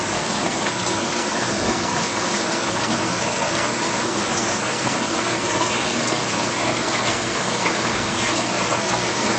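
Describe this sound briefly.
Water circulating in a saltwater reef aquarium: steady trickling and splashing with a faint steady hum underneath and a few small scattered ticks.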